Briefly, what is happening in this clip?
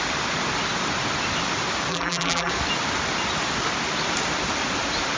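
Steady rushing of a shallow, stony river flowing, with some wind on the microphone.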